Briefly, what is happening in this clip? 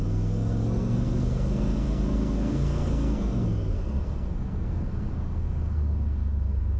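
Turbocharged 408 LS V8 in a 1980 Ford Thunderbird heard from inside the cabin while driving.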